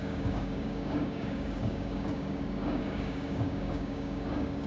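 Mazak SQT-250 MSY CNC lathe running with a steady mechanical hum, with soft knocks every half second or so as its tool turret indexes from station to station.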